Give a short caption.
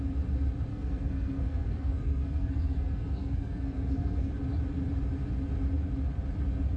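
Class 186 TRAXX electric locomotive under way, heard from inside its cab: a steady rumble of the running train with a constant hum.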